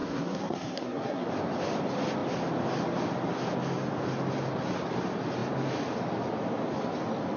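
Close rubbing and brushing noise at the camera microphone as a ginger tabby cat's fur is stroked and the camera is handled right against it, with one sharp click about half a second in.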